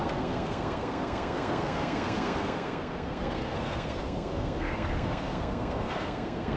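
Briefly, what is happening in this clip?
Ocean surf breaking and washing in shallow sheets of foam over the sand, swelling and easing in steady rushes, with wind buffeting the microphone.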